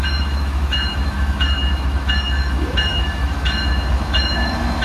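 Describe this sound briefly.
A train running by with a steady heavy low rumble.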